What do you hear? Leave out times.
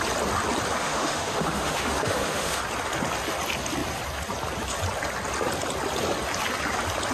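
Small sea waves lapping and washing against shoreline rocks, a steady wash with a few brief louder moments.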